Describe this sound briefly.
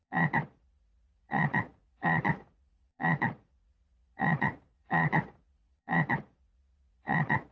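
Frog croaking.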